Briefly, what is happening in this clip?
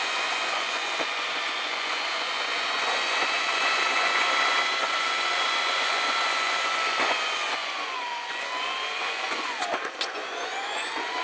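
A car's engine and road noise inside the cabin, sped up with the time-lapse footage into a steady high whine.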